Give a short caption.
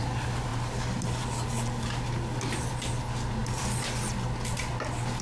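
Dry-erase marker writing on a whiteboard: scattered light taps and scratches.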